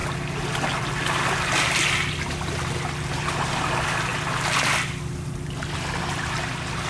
Embouchure du Sierroz, Aix-les-Bains, France - Vagues
Sur les berges du lac dans les rochers, vagues et passages de bateaux sur le lac du Bourget.